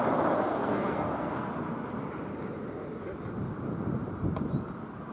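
Thunder rumbling, loudest at the start and fading away over several seconds, with a brief knock near the end.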